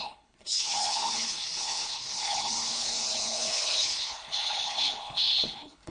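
Small electric motor of a remote-controlled toy CAT forklift whirring steadily for about four seconds, then in two short bursts near the end, with a child's voice vocalizing over it.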